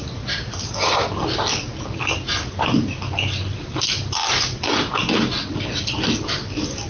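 Close-up mouth sounds of eating rice by hand, with a few sharp crunches about four seconds in as a fresh green chilli is bitten.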